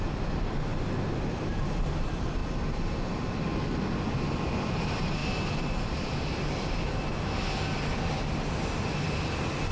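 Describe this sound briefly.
Jet airliner engines running, a loud steady rumble with no break.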